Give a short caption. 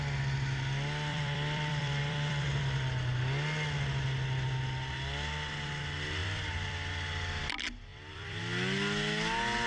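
Arctic Cat snowmobile engine running at a steady speed.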